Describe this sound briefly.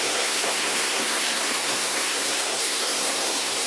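Small waterfall: water rushing with a steady, unbroken noise.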